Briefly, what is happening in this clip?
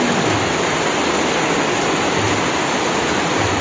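Heavy rain falling steadily, an even hiss with no breaks.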